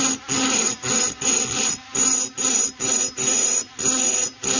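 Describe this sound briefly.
High-speed rotary grinder cutting the aluminium transfer ports of an Echo CS-670 chainsaw cylinder with a small burr.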